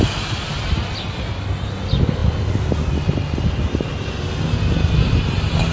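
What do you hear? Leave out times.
Wind buffeting the microphone in gusts, with three stronger swells spread through, over a steady hiss.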